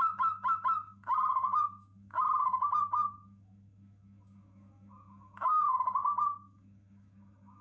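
Zebra dove (local perkutut) cooing: a fast run of short clipped notes that ends about half a second in, then two short phrases in quick succession and, after a pause of about two seconds, one more phrase. A steady low hum runs underneath.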